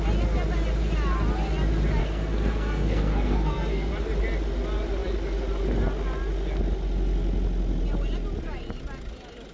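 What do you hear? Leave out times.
Steady low rumble of a moving pickup truck, heard from its open bed with wind and road noise heavy on the microphone.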